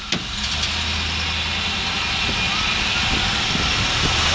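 Truck running along with a steady low engine and road rumble and a rush of wind noise, slowly growing louder. A single sharp click about a third of a second in.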